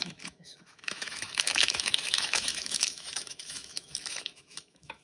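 Green paper cupcake case crinkling and tearing as it is peeled off the cupcake, a dense run of crackles that is loudest in the middle and stops abruptly a little after five seconds in.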